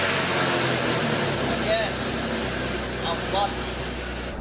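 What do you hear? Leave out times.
BMW E46 M3's S54 straight-six being started: after a few small clicks and a sharper click.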